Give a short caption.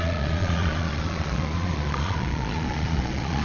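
Fire engine siren wailing.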